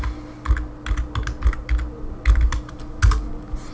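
Computer keyboard typing: a faint run of irregular keystroke clicks as a layer name is typed in.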